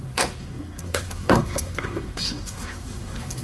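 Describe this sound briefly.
Sharp metallic clinks and taps from a farrier's tools working on a horse's hoof, about ten strikes at an irregular pace.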